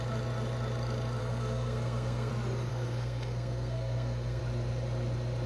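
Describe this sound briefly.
Milling machine running, its cutter head milling a strip of wooden piano-key stock: a steady machine hum with a higher cutting sound on top.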